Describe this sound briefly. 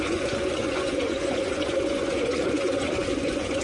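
Water pouring steadily into a small ditch, a continuous splashing rush with no breaks.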